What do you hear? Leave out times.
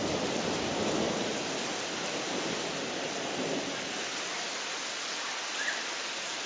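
Heavy rain pouring onto pavement, a steady hiss.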